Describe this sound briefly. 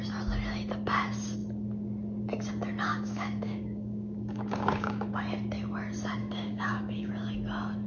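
A young woman whispering in short phrases, with a few small clicks and a steady low hum underneath.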